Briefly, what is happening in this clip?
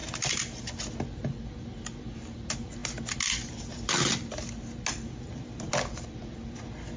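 Small cardboard product box being opened by hand: the inner tray slid out and the card and paper insert handled, giving irregular clicks, taps and short rustles.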